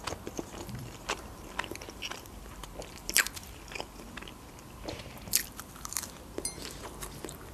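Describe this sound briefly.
A person chewing Adjarian khachapuri (cheese-filled bread), mouth sounds as irregular small clicks and smacks.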